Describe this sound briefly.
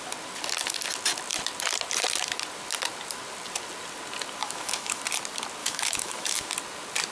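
Thin tissue paper crinkling and rustling in irregular bursts as fingers press and smooth it onto a glue-coated glass jar.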